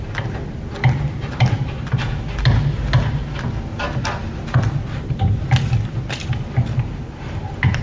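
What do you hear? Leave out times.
Harrison M300 engine lathe's carriage being cranked along the bed by its apron handwheel: irregular metallic clicks and clunks from the handwheel and rack-and-pinion, over a steady low hum.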